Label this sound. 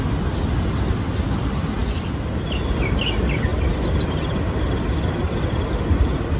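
rushing noise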